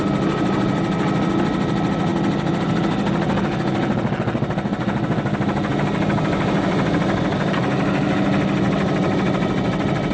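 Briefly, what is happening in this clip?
Steady drone of a helicopter's engine and rotor, with a few steady tones through it.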